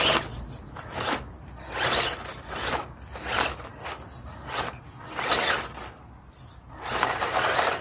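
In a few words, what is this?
RC car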